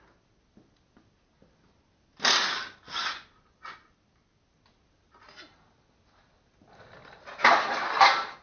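Cordless power driver run in short bursts, backing out fasteners on a small engine: two quick bursts about two and a half seconds in, then a longer one near the end, with faint clicks of parts and tools between.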